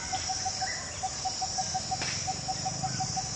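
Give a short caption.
Outdoor insect chorus: a steady high, shrill hum.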